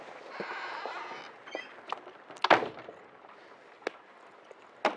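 A door being opened and pulled shut, with rustling as it opens and a sharp bang as it closes a little under three seconds in. A lighter click follows about five seconds in.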